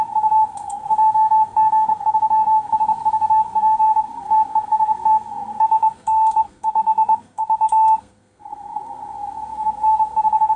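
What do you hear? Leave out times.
Morse code (CW) beeps of a single tone just under 1 kHz from an amateur radio transceiver on the 10-metre band, keyed on and off in quick dot-and-dash groups as a contest exchange with a distant station goes back and forth. Louder passages alternate with quieter stretches over a faint background hiss.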